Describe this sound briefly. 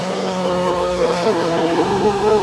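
Outlaw 4x4 pulling truck's unlimited-cubic-inch engine at full throttle dragging a weight-transfer sled.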